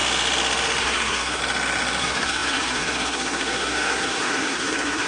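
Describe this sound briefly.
Wacker Neuson ST45 skid steer's Perkins diesel engine in a runaway, running steadily on its own and pouring white smoke. The key cannot shut it off; the engine is feeding itself and will only stop if its air intake is blocked.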